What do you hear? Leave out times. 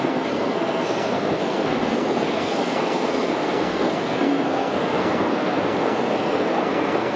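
Deutsche Bahn Intercity passenger coaches rolling past on the rails: a loud, steady rumble of wheels and running gear.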